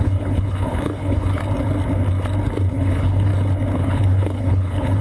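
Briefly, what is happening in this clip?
Steady low drone of a bicycle riding along asphalt, with tyre rumble, frame vibration and wind picked up by a GoPro Hero 2 clamped to the seat post inside its sealed housing. The drone holds even throughout, with no passing traffic standing out.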